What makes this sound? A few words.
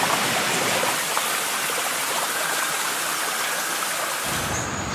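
water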